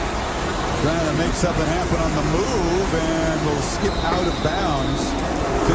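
College football TV broadcast playing at low level: a commentator's voice over steady stadium crowd noise.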